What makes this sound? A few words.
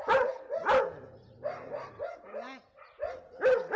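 dog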